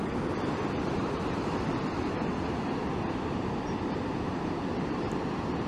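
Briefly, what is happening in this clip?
Steady roar of ocean surf, heavy waves breaking on the shore below a cliff, heard as one even rushing noise that does not let up.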